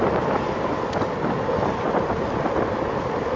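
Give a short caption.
Wind buffeting the microphone over the steady roar of longboard wheels rolling fast on asphalt during a downhill run.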